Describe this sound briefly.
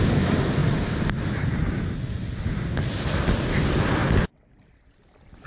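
Mediterranean surf.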